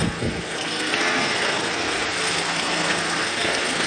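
A machine running steadily: a low, even engine-like hum under a loud, constant hiss.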